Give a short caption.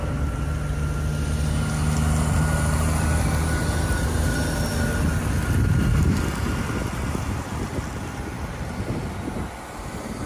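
Street traffic: cars and vans driving past on a snow-covered road with a steady low engine rumble.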